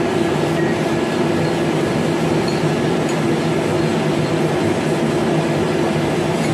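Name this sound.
metal tapping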